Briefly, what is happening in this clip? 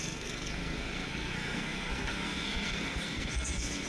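Go-kart engine running steadily through a lap, heard from the kart itself, with rushing wind noise on the microphone and several sharp knocks as the kart is jolted.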